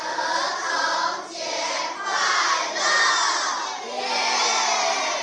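A group of schoolchildren shouting together in unison, in about five short phrases one after another.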